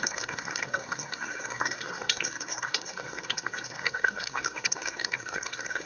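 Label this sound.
simmering soup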